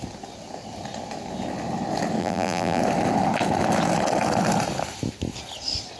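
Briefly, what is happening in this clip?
Skateboard wheels rolling over asphalt.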